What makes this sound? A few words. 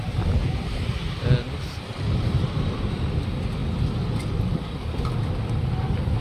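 motorcycle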